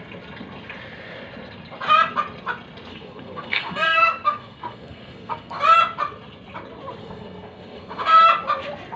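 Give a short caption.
Chickens calling.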